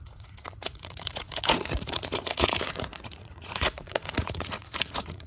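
A baseball card pack wrapper being torn open and crumpled by hand: irregular crinkling and crackling, loudest a couple of seconds in.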